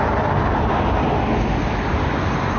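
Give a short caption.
Steady rush of road traffic from a busy road, swelling and easing as vehicles pass.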